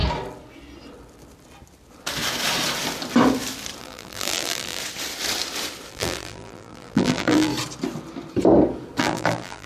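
Split firewood being laid into the firebox of a wood-burning stove: wood scraping, rustling and clattering against the metal, with several sharp knocks, the loudest about eight and a half seconds in.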